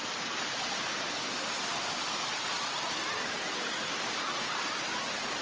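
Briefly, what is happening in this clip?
A rocky stream spilling over a small waterfall cascade and around boulders, a steady, even rush of water.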